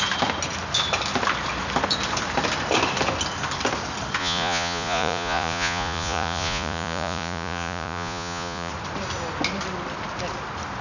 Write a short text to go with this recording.
construction workers peeling off the outer layer of a apartment building, pounding it with hammers and chisels. parts of the shell falling a few levels down, hitting and ringing on the scaffolding as if they were in a pachinko game. workers shouting at eachother.